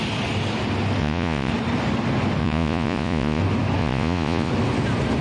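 Steady city street traffic noise with a constant low engine hum.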